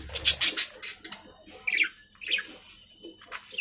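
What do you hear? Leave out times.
Budgerigars chirping.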